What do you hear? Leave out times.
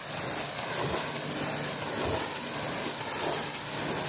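High-pressure washer jet spraying water against a semi-trailer's metal toolbox and the wet floor beneath it: a steady hiss with spattering that wavers as the jet moves across the panel.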